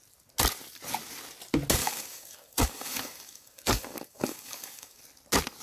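Chopping: about six sharp strikes at uneven spacing, roughly one a second, two of them close together about one and a half seconds in.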